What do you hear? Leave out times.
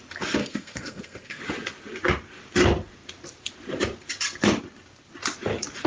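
Cardboard shipping box being opened by hand: packing tape and a paper label peeled and torn off, with the cardboard scraped, knocked and flexed in irregular bursts.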